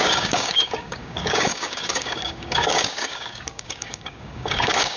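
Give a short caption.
Homemade hardware-store four-stroke engine being turned over by hand.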